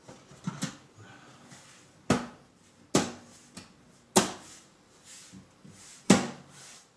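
Handling noise: four sharp knocks and clunks a second or two apart, each ringing briefly, with softer taps and rustling between them.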